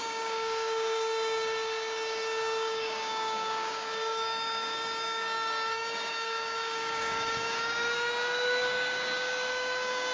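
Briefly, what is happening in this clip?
Electric plunge router spinning up.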